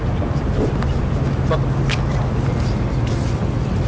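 Steady low outdoor rumble with a constant low hum, and faint voices among the crowd.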